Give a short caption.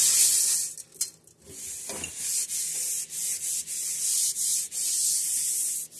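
A scrubbing pad rubs powdered cleanser over a stainless steel sink in fast, scratchy strokes. The strokes thin out to a few light scrapes.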